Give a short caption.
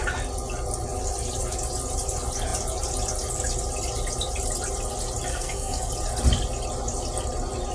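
Metro-North M3 railcar toilet flushing: blue rinse water rushes steadily into the stainless-steel bowl from a sudden start, over a low steady rumble.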